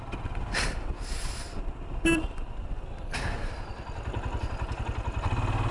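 Royal Enfield Himalayan's single-cylinder engine running as the motorcycle rides through traffic, settling to a steadier low note near the end. A few short rushes of hiss come and go, and a vehicle horn toots briefly about two seconds in.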